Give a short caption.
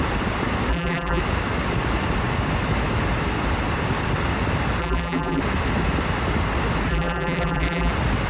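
Steady rushing road and tyre noise of a car cruising at highway speed, heard inside the cabin, with engine drone mixed in. It holds level and unchanging throughout.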